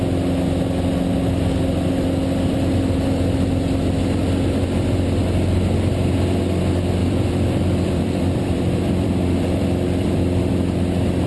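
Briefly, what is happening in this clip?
Cessna 150's Continental O-200 four-cylinder engine and propeller droning steadily inside the cabin.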